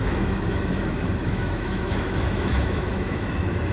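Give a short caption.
Intermodal freight train, flatcars loaded with truck trailers, rolling past close by: a steady rumble of steel wheels on rail, with a few sharp clicks along the way.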